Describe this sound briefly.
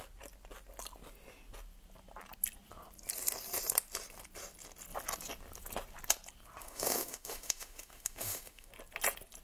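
Close-up sounds of a person eating raw shell-on shrimp: biting, crunching and chewing, with many small clicks and a few louder crunches.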